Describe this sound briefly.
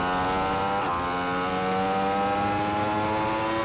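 2020 Yamaha R1M's crossplane inline-four engine at racing speed, heard on board. The revs climb and fall over and over as it is shifted through the gears and eased for corners.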